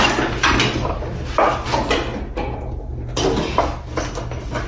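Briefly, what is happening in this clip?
Hands working plastic wiring connectors and loom on an engine: a scatter of light clicks and knocks, with rustling of wires between them.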